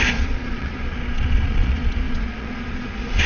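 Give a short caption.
Snowmobile running at speed over snow, heard from the rider's seat: a steady low engine drone under a high hiss that swells and drops away several times.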